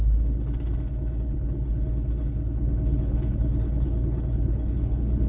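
Cab noise of a lifted 6.7-litre turbodiesel 3500 pickup on 37-inch tyres driving on a snow-covered road: a steady low engine and tyre rumble that eases slightly about half a second in, with a few faint clicks.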